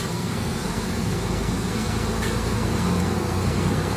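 KiHa 220 diesel railcar's engine idling with a steady low drone, heard from inside the car. There is a faint click about two and a half seconds in.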